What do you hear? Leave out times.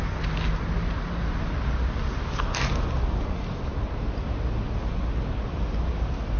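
Outdoor city-street ambience: a steady low rumble of traffic and street noise.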